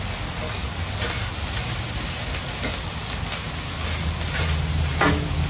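Fried rice sizzling on a propane flat-top griddle while metal spatulas stir and scrape it, with scattered taps of the spatulas on the steel plate.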